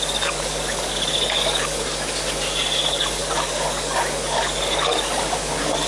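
A frog calling: a short, high, rattling trill repeated about every one and a half seconds, among other scattered wildlife calls.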